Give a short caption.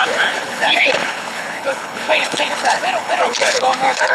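Shouts and calls from players and sideline spectators across an open soccer field, coming in scattered bursts.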